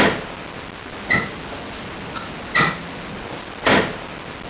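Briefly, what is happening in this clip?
Hand-operated flapping wing device clicking at each stroke of its hinge mechanism.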